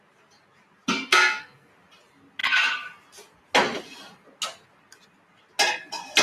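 Stainless-steel cookware being handled on a steel worktop: about seven clanks and clatters, some ringing briefly, as pots and a strainer are set out for straining dashi.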